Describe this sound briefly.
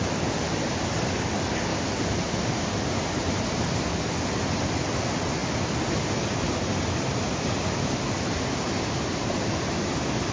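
Steady rush of river water.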